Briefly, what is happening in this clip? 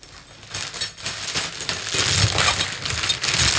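Fabric of a collapsible softbox rustling and crinkling as it is handled and shaken open, with scattered sharp clicks.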